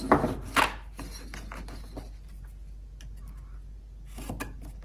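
Pencil and small plastic ruler working on a wooden carving blank: two sharp light knocks in the first second, faint pencil scratching, then a few quick clicks near the end as the ruler and blank are handled.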